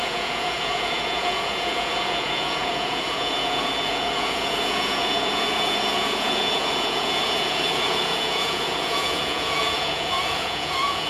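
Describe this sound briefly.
Norfolk Southern diesel freight locomotive's air horn.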